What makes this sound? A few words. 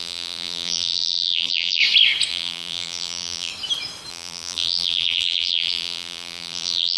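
bird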